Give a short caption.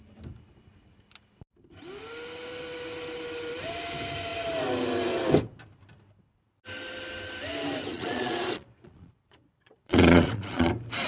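Cordless drill driving screws to fix a handle to a wooden door.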